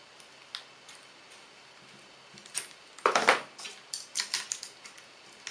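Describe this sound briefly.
Small scissors snipping through the thin plastic of a soda bottle filled with set jelly.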